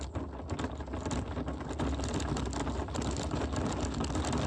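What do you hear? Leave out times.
Wheels rolling over a dirt and gravel driveway.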